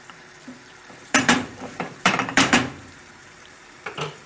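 Wooden spoon knocking and clattering against a non-stick frying pan: a quick run of sharp knocks a little over a second in, then a lighter pair near the end, over the faint steady sizzle of onions and eggs frying.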